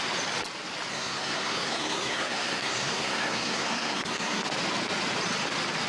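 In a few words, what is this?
forest ambience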